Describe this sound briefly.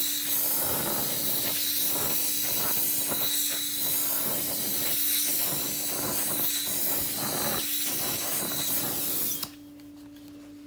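Oxy-fuel torch flame hissing steadily as it heats a coil of gold wire.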